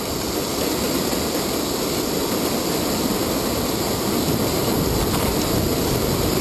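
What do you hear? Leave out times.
Wind buffeting and road rumble picked up by a handlebar-mounted action camera on a moving bicycle, a steady noise that swells and eases several times.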